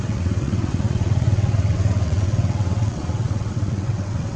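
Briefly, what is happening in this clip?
Steady low rumble of motor-vehicle noise, an engine running without letting up.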